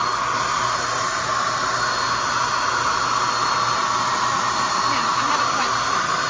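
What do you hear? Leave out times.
Handheld electric paint sprayer running continuously as paint is sprayed onto a cabinet door: its motor blows air through the gun in a steady whooshing hiss with a whine.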